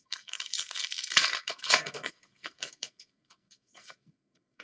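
A foil trading-card pack being torn open, its wrapper crinkling densely for about two seconds, followed by scattered light clicks and rustles as the cards are handled.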